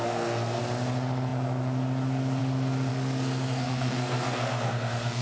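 Pilatus PC-9 turboprop engines running as the aircraft taxi, a steady propeller drone with a constant deep tone.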